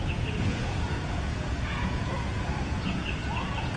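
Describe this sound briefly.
Outdoor ambience of small birds chirping in short, quick bursts several times, over a steady low background rumble.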